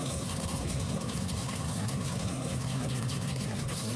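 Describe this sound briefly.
Dodge Super Bee's V8 idling steadily through its exhaust.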